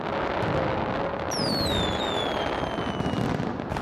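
Fireworks display: a dense, continuous crackle of bursting fireworks, with a whistle falling in pitch about one and a half seconds in.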